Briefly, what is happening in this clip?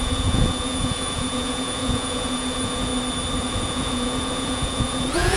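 DJI Avata 2 drone's propeller motors spinning at idle with a steady whine.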